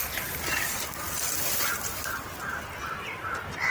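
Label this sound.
bird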